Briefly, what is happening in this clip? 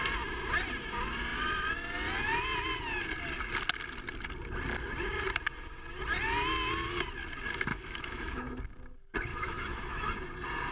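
Traxxas E-Revo RC truck's electric motor and drivetrain whining, rising in pitch again and again as it accelerates, over a steady rumble of the tyres on rough asphalt, heard close up from on board the truck.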